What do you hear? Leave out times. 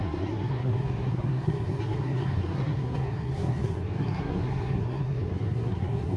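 A NABI 40-SFW transit bus's Cummins ISL9 straight-six diesel, heard from on board. It idles.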